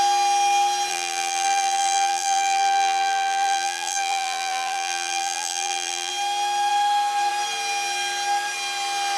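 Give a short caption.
Router in a router table spinning a bearing-guided flush trim bit, a steady high whine, with the rasp of the bit cutting wood as a curved workpiece is trimmed flush to its template.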